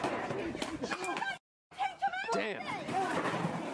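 Loud crashes and clattering as a hard object is smashed onto a concrete patio, then shouting after a short gap in the sound.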